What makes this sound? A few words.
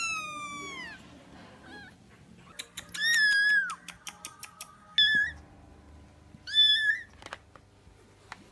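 kitten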